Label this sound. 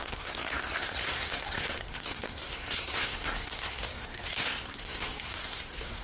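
plastic packaging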